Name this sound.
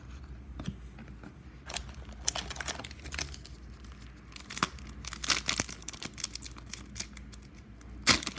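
foil wrapper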